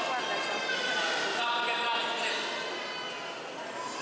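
A group of voices chanting a hymn together, with held notes and a repeated refrain: the congregation singing during the baptism rite.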